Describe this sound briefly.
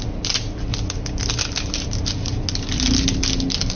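Parchment paper baking cup crinkling and rustling as it is folded and pressed flat by hand, a steady run of irregular small crackles.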